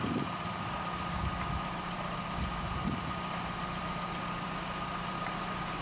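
A steady low engine-like hum, as of an engine idling, under a constant high-pitched tone.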